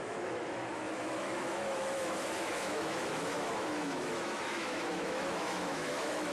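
A field of USAC sprint cars racing on a dirt oval, several V8 engines running at once and rising and falling in pitch as the cars go through the turns.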